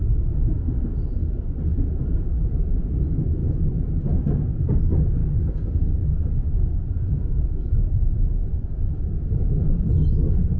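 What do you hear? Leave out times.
Steady low rumble of a TfL Rail (Elizabeth line) train running, heard from inside the carriage, with a few faint clicks scattered through it.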